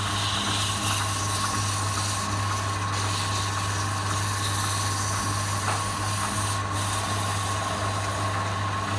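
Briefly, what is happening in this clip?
Wood lathe running steadily, a low hum with a thin higher whine, while a turning tool scrapes and cuts the spinning wood.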